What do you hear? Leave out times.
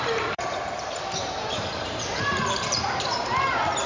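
Live gym sound of a basketball game: a ball bouncing on a hardwood court, with players and spectators calling out in a large, echoing hall.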